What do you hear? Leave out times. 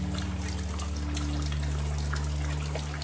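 Steady rain with dense dripping and water trickling, under a low droning hum.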